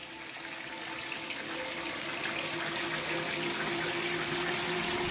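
Rushing, water-like noise fading in and growing steadily louder, with a few steady tones held beneath it.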